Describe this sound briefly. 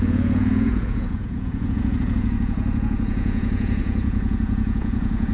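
Yamaha Ténéré 700's parallel-twin engine running at low speed.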